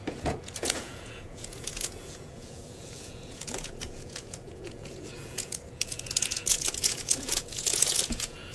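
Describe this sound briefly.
Trading-card pack wrappers being torn open and crinkled, in irregular rustling bursts with a few light knocks as cards are handled.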